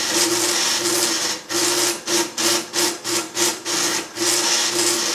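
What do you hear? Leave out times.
Calcomp 565 drum plotter drawing, its stepping motors buzzing with a steady tone as they drive the pen and drum. The motion comes in runs broken by many rapid stops and starts as the pen moves from stroke to stroke.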